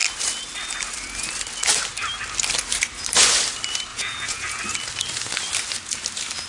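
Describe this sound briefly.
Irregular rustling and crackling of leaves and twigs as a chimpanzee feeds on leaves in a tree.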